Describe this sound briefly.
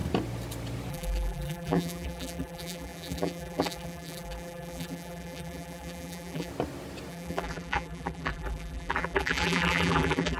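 Kitchen sounds of food being plated: scattered sharp clicks and taps of a spoon on a ceramic plate.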